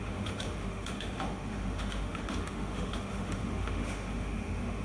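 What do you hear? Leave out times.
Scattered small clicks and scrapes of a screwdriver turning the terminal screws of a magnetic contactor as a wire is fastened into its terminal, over a steady background hum.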